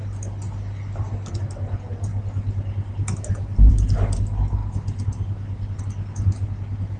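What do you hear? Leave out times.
Typing on a computer keyboard, a run of quick key clicks as repeated characters and letters are entered, over a steady low hum.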